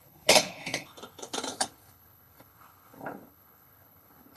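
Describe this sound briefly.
A metal pipe being handled and set on a pipe cutter's support rollers: scattered metallic clinks and knocks.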